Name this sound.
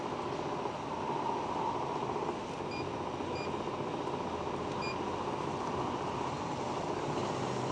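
vending machine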